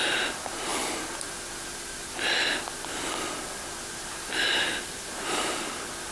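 A man breathing slowly and audibly through his nose, close to the microphone: soft puffs of breath every second or two, the in-breaths a little sharper than the out-breaths.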